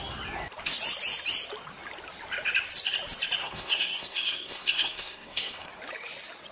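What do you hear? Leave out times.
Small songbirds singing in quick succession: rapid high chirps, trills and short sliding whistles.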